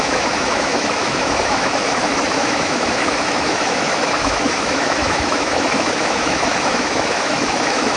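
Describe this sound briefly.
Water of a small waterfall running and splashing down a mossy rock face: a steady, even rush.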